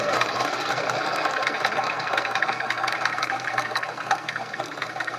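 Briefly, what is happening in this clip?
Sewing machine stitching a seam: after a couple of soft clicks.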